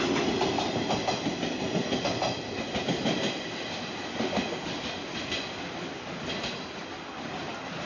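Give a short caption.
JR West 115 series electric train pulling away from a station and passing close by, its wheels clicking over rail joints and points.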